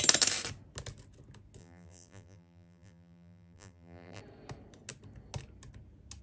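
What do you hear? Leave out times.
Metal lock pick clicking and tapping against the pins inside a pin-tumbler lock cylinder under tension from a wrench: scattered sharp, light metallic clicks at an uneven pace.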